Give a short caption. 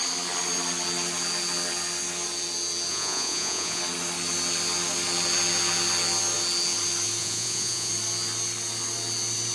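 Align T-Rex 450 Pro electric RC helicopter flying: a steady high whine from the motor and gears over the hum of the rotor.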